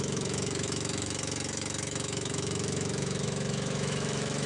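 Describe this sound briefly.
Engine of a motorized outrigger boat running steadily under way, holding an unchanging pitch, with a constant rushing noise over it.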